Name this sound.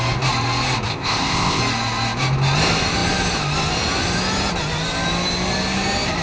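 race car engine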